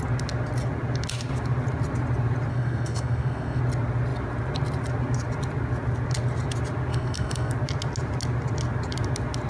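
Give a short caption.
Scattered light clicks and taps of thin plywood parts being handled and pushed together as the small wooden code rings of a wooden combination-lock model are fitted onto its shaft.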